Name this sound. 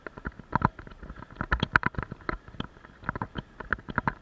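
camera rattle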